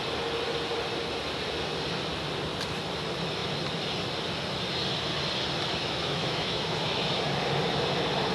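Boeing 787-8 airliner's Rolls-Royce Trent 1000 jet engines running at taxi power as it turns onto the runway: a steady jet engine noise with a low hum, growing slightly louder near the end.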